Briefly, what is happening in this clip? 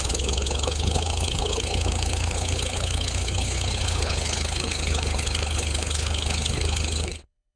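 Diesel farm tractor engine running steadily.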